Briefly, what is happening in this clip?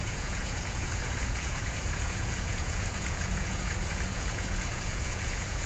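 Steady, even background noise with a low rumble, unchanging throughout, with no distinct events.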